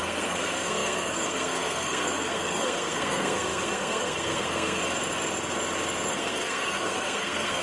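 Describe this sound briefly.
Milling machine with a roughing end mill cutting a steel block under coolant.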